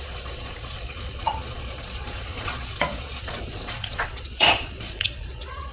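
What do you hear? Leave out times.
Wooden spoon stirring minced meat and peas in an aluminium karahi over a faint simmering sizzle.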